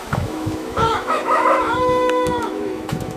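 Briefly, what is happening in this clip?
Domestic pigeons cooing several times, with runs of rapid clicks between the coos.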